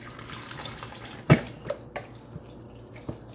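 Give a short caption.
Italian dressing being poured from a bottle over a bowl of pasta salad, the liquid glugging and splashing, with three loud sharp knocks spread through it.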